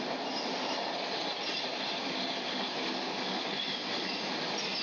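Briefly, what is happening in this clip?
Stockholm Metro C6 subway car running at speed, heard from inside the car: a loud, steady rumble of wheels on the rails.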